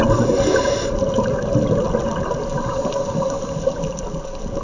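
Underwater sound through a diver's camera housing: a short hiss from the scuba regulator near the start, then a steady low wash of water between breaths.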